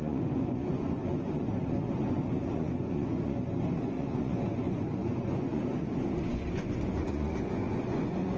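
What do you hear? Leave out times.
Cabin noise of a twin-turboprop airliner on final approach: the steady drone of the engines and propellers.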